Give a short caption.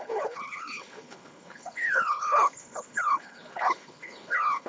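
A litter of young puppies squeaking and whimpering while they nurse.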